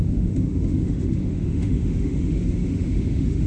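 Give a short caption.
Steady low rumble of airliner cabin noise, jet engines and airflow, heard from a window seat during the climb.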